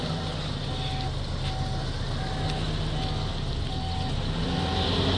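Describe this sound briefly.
Pickup truck engine running and revving up and down while the truck reverses.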